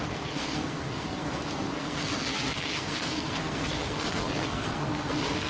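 Wild honeybees buzzing around their freshly cut, smoked nest: a steady low hum under a light hiss, with faint rustling.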